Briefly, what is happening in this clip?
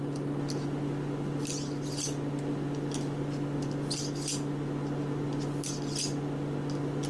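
Cleaning rod with a cloth patch being pushed and pulled through the chambers of a .22 Magnum revolver cylinder.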